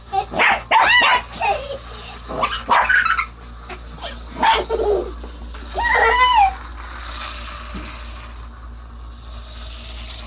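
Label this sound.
dog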